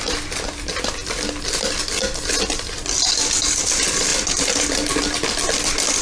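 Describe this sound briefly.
Wire whisk beating a thick almond-cream batter in a stainless steel mixing bowl: rapid scraping and clicking strokes of the wires against the bowl.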